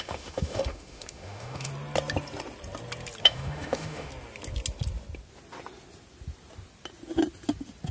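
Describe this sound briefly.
Scattered metal clicks and knocks as food is dropped into an aluminium pot and its lid is fitted and closed.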